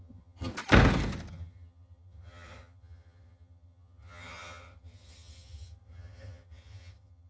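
A door slams shut with a heavy thud about half a second in. Then come several short, breathy exhalations about a second apart.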